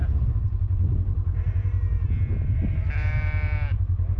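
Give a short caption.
Sheep bleating.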